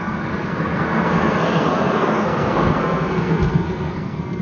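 Semi-trailer truck passing close on a highway, its road and engine noise swelling to a peak about one and a half to two and a half seconds in, then fading.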